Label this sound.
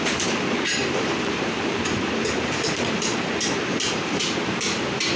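knife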